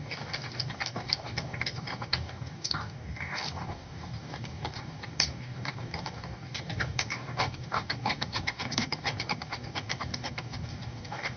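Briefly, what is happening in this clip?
Close-up eating sounds of a person chewing crispy fried chicken with sliced raw onion.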